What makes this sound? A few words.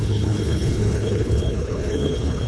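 construction machinery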